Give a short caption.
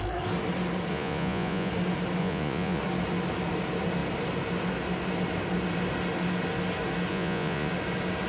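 Kaeser AS 31 25 hp rotary screw air compressor starting up: a sharp click.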